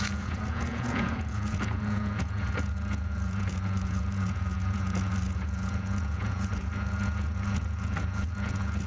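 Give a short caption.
Outboard engine of a J-Hydro racing hydroplane running steadily at racing speed, loud and unbroken, heard from on board with the rush of wind and water.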